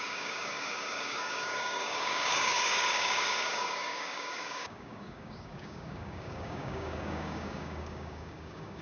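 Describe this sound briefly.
A 1200 W hair dryer running: its motor whine rises as it spins up.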